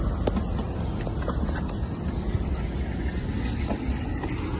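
High-pressure drain-jetting machine's engine running steadily: a low, even drone.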